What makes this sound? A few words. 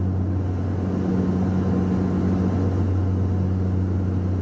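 turboprop aircraft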